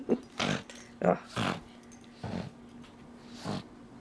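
Pug grunting and snorting in about half a dozen short, rough bursts as he mauls a plush toy.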